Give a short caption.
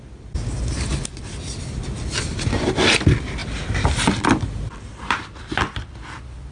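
Paper handling: a hardcover book's paper dust jacket rustling and sliding with a few light knocks.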